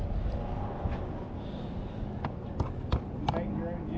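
Steady low rumble of outdoor wind noise on the microphone, with faint voices, and a handful of sharp clicks in the second half.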